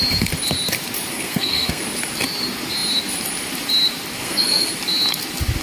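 Scattered light clicks and knocks of wet river pebbles and a fishing net being handled, with a low thump near the end, over a steady hiss and short high chirps that repeat every half second or so.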